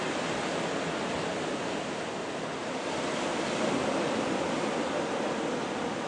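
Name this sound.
wind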